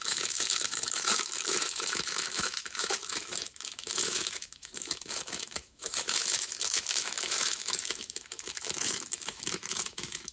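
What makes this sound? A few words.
plastic wrapper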